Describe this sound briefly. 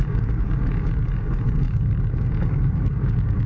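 Steady wind rush and road noise on a bike-mounted GoPro as a bicycle rolls along asphalt.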